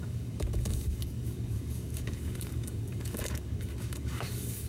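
A picture book being handled on a desk: a couple of soft knocks about a second in as it is set down, then its pages opened and smoothed with faint papery rustles and clicks.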